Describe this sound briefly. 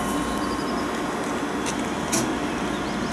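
Tram standing at a stop with a steady low hum from its equipment.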